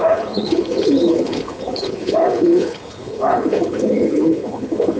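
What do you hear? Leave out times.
Domestic pigeons cooing, several calls overlapping in a continuous warbling chorus that swells and fades.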